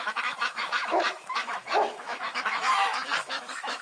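A flock of ducks quacking in a quick run of short calls, with a few longer calls, and wings flapping near the start.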